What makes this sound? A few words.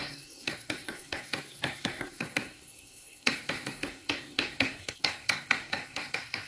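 pastel stroke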